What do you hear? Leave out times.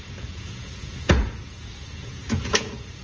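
Sharp kitchen knocks.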